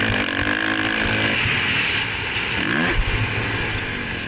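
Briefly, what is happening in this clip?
Motocross bike engine heard from on board, revving hard and easing off again and again as it is ridden round a dirt track, pitch rising and falling through the throttle changes, with occasional sharp knocks.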